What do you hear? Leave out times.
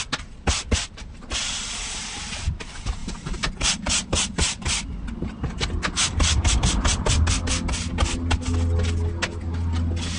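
Stiff broom sweeping sand over block paving in quick repeated strokes, the bristles scraping across the blocks as sand is worked into the joints during re-sanding.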